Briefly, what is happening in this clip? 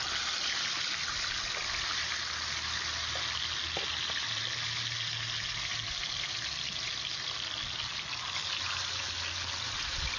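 Whole fish frying in hot oil in a frying pan.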